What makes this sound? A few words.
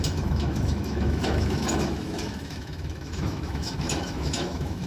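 tractor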